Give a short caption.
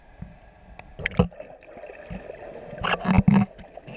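Underwater sound of water gurgling and rushing around a camera held by a freediver, with three loud bubbling surges.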